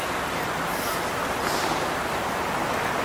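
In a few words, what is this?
ambient noise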